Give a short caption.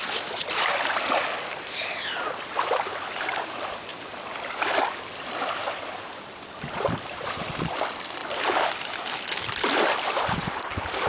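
Small waves lapping and splashing at the water's edge, with irregular splashes as a small dog runs and snaps at the water in the shallows.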